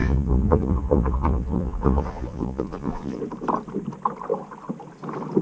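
Wind rumbling on the microphone over water lapping against a plastic kayak hull, with many small scattered knocks and splashes. It dips a little about four and a half seconds in.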